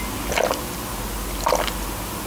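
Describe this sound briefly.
A person chewing a bite of a fried pastry with berry filling close to the microphone, with soft wet mouth sounds and small clicks here and there.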